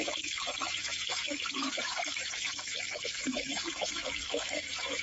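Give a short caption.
Water trickling and dripping into a garden pond: a steady light splash with many small, irregular drips.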